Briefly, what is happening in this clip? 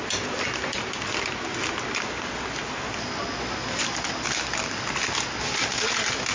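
Crinkling and rustling with sharp clicks.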